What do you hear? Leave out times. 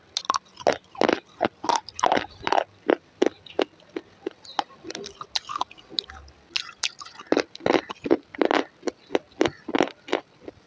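Slate pencils being bitten and chewed right at a lapel microphone.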